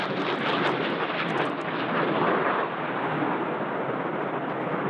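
A loud, steady rushing roar with faint crackles in the first two seconds, easing slightly about three seconds in.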